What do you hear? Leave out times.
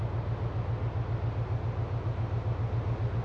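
Low, rhythmic throb of the Ro-Ro cargo ship Cape Orlando's engine and propeller carrying across the river as it passes.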